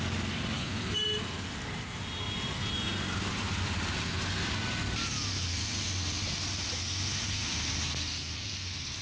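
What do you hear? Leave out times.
Auto-rickshaw engine running steadily in street traffic.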